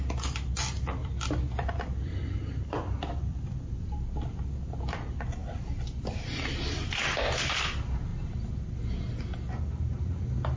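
Nylon cable tie clicking as it is handled and threaded around coiled electrical wires, then ratcheting in a short rasping burst as it is pulled tight about six and a half seconds in.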